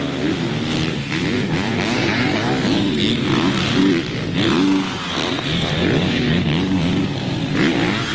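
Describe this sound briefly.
KTM 450 SX-F motocross bike's single-cylinder four-stroke engine, ridden hard: it revs up and shuts off again and again, its pitch rising and falling in repeated waves.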